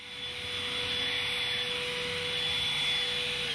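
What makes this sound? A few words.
vacuum cleaner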